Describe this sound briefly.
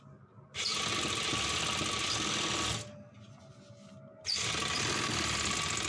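Domestic sewing machine stitching through cotton fabric in two runs.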